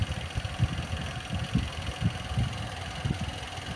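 Low, uneven background rumble with a few soft thumps, under a faint steady hiss.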